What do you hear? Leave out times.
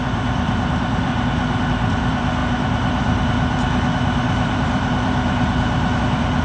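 Fire engine's diesel engine running steadily at a constant speed.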